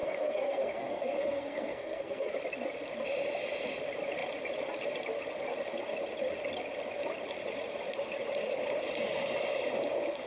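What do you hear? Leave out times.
Underwater sound picked up inside a camera housing: a steady muffled water rush.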